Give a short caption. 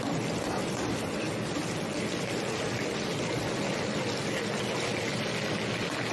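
Chopped ginger and green chillies sizzling in hot oil in a metal kadhai, a steady hiss, with a steel ladle stirring and clinking against the pan now and then.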